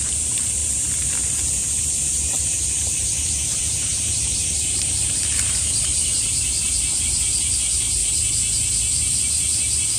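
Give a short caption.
Outdoor insects chirping.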